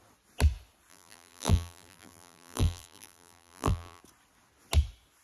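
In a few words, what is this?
axe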